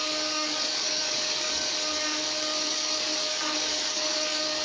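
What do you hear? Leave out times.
Mini CNC router's 500 W spindle running steadily as its D4 R1 bit carves a wooden relief. A steady high whine and cutting noise.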